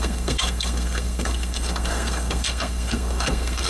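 Scattered small clicks and taps as a hand handles the studs and plastic stud caps on a rubber snowmobile track, the sharpest click about half a second in. A steady low hum runs underneath.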